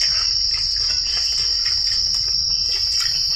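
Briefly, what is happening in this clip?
A steady high-pitched drone of an insect chorus, with faint scattered clicks and smacks of eating by hand from a metal bowl.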